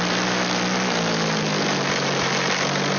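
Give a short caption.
Hangar 9 Edge 540 RC plane's engine and propeller running, heard from on board the plane.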